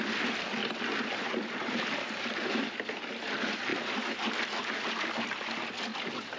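A hand stirring ice water in a plastic cooler: water sloshing and splashing, with chunks of ice knocking together, as salt is mixed in to make an ice brine. It eases off near the end.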